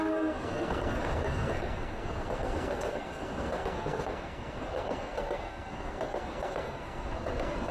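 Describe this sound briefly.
Level-crossing warning bell ringing its alternating two-note chime while a passenger train's rumble grows.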